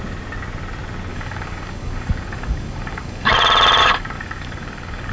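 AK-style airsoft replica firing one short burst of about half a second, about three and a half seconds in, loud against a low background.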